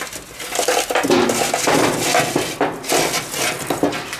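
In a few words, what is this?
charcoal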